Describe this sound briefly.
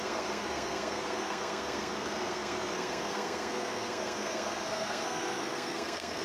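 Bullard Cutmaster 42 vertical turret lathe running with its table turning: a steady mechanical hum and hiss with several held tones.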